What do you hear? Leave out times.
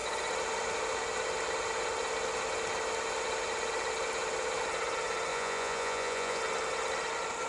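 Bridgeport vertical milling machine running with an end mill cutting a keyway in a 1045 steel shaft.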